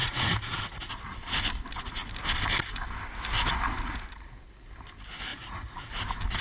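Skis swishing and scraping through deep snow in a run of turns, over a low rumble of wind on a head-mounted camera, with one sharp knock about two and a half seconds in. The sound drops away for a moment around four and a half seconds in as the skis slow.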